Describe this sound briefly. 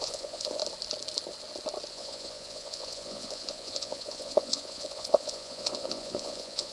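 Underwater reef ambience heard through a camera's waterproof housing: a steady crackle of many small clicks, typical of snapping shrimp on a rocky seabed.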